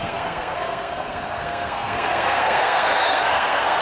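Football stadium crowd noise that swells into louder cheering about two seconds in.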